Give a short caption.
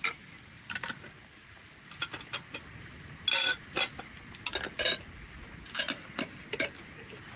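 Metal screw lids being put on and turned onto glass jars packed with raw beef: many sharp clinks and clicks of metal on glass, with a few short scraping turns. Before that, quieter handling of the jars and meat.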